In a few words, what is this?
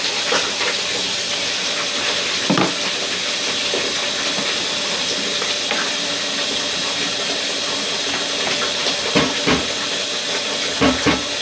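Lego pieces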